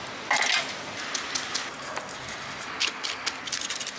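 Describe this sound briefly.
Cleaver blade scraping the scales off a whole fish.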